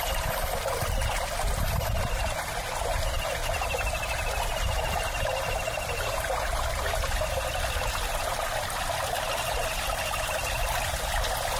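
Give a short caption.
Steady outdoor rushing noise, with wind rumbling unevenly on the microphone.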